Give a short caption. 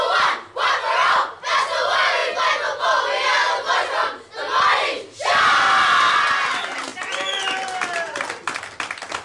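A team of boys about ten years old shouting together in loud bursts with short breaks.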